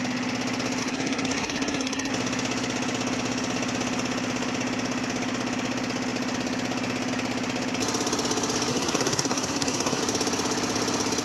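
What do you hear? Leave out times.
Engine of a small wooden river boat running steadily under way, a loud continuous drone whose pitch shifts slightly a few times.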